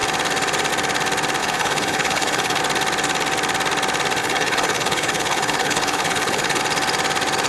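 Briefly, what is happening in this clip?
A steady, unchanging machine-like hum with a constant tone over an even hiss.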